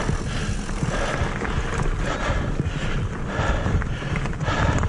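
Mountain bike rolling fast along a dirt singletrack: steady rumble of tyres on the trail and wind on the camera microphone, with a rhythmic sound about twice a second over it.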